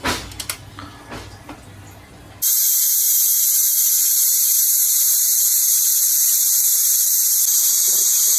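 Aluminium pressure cooker on a gas flame venting steam at its weight valve: a loud, steady, high hiss that starts abruptly about two and a half seconds in, after a few faint metal clicks. This is the cooker's whistle, the sign that it has come up to pressure.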